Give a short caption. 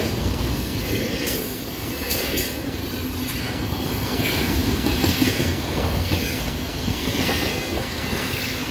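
Double-stack intermodal container train of well cars passing close by: a continuous rumble of steel wheels on the rails that swells and eases, with frequent clicks and knocks as the wheels cross rail joints.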